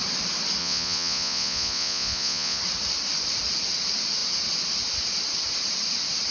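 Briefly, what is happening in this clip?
Outdoor wind ambience: wind moving through the trees and buffeting the microphone in uneven low gusts, over a steady high-pitched hiss.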